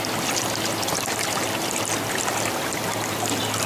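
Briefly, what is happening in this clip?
Steady water noise from small waves around a fishing boat, with a low steady hum underneath and a few faint clicks scattered through.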